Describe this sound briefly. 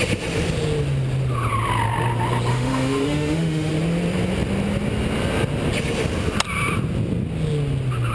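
Toyota Celica GT-Four's turbocharged four-cylinder engine pulling the car along, its note climbing and dropping again over and over as it accelerates and eases off, picked up from a camera on the car's front wing.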